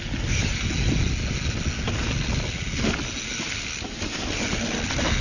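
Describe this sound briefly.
Mountain bike rolling fast down a dirt singletrack covered in dry fallen leaves: tyres running over leaves and dirt, the bike rattling over the bumps, with a steady rush of wind on the handlebar camera's microphone.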